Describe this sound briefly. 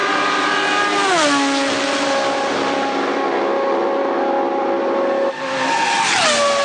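Historic Formula 1 cars' high-revving racing engines lapping at speed.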